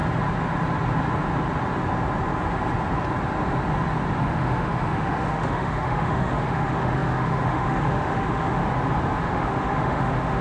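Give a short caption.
Steady engine and road noise inside a Ford Mustang's cabin, cruising at highway speed: an even low rumble that does not change.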